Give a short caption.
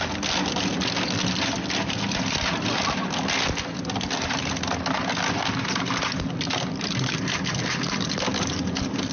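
Industrial shredder's toothed rotors chewing up electric fans and small appliances: continuous cracking and crunching of plastic and metal over the drive's steady hum.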